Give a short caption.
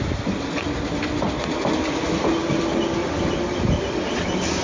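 Merseyrail Class 508 electric multiple unit pulling away beneath the footbridge.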